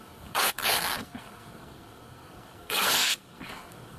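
An old fabric rag being cut with a knife into a long strip, giving short ripping sounds twice near the start and a longer, louder rip about three seconds in.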